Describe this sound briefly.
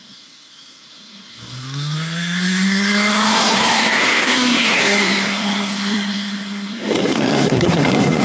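Rotax two-stroke ultralight engine on a low fly-by.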